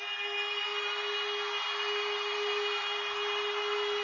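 Live concert audio: a single note held steadily without a break, over a thick, growing wash of crowd noise.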